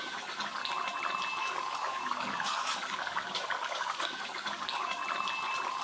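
Thick fish curry boiling in a wide aluminium pan: a steady bubbling and popping, with a faint steady high tone alongside.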